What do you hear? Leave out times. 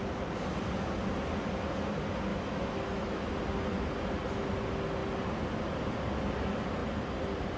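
Automatic car wash running: a steady machinery hum with spinning cloth brushes and water scrubbing over a car.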